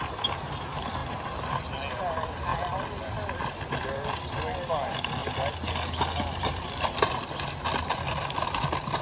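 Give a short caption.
Horse walking on grass, drawing a limber and 4-pounder field gun, with soft hoofbeats and small clicks and knocks from the moving carriage, under indistinct voices talking throughout.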